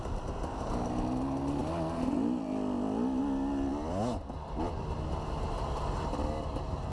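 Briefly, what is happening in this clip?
Dirt bike engine revving up and dropping back over and over as the bike accelerates and shifts along a trail.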